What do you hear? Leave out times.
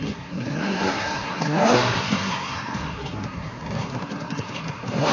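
Enduro dirt bike engine revving in bursts as the rider feeds throttle to climb over logs.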